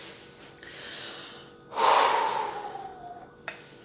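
A man breathing: a faint intake of breath, then a loud, forceful exhale about two seconds in that falls in pitch and trails off. A short click near the end.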